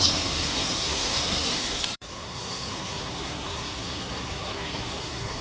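Outdoor ambience: a steady hiss of background noise with a few short bird chirps near the start and fainter ones later. The sound drops out for an instant about one and a half seconds in.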